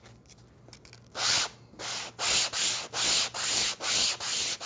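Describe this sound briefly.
Hand sanding with self-adhesive sandpaper on a foam block, rubbed back and forth along the curved face of a wooden cove molding.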